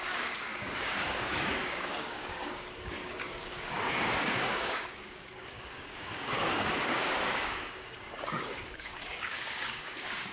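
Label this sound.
ocean waves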